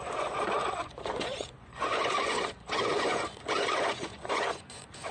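RC rock crawler's electric motor and geared drivetrain whirring in about six short bursts of throttle as the truck climbs over logs.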